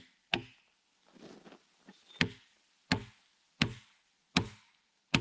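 Axe poll hammering wooden wedges into a log to split it lengthwise. Sharp wooden knocks: two quick blows, a short pause, then six steady blows about every three-quarters of a second.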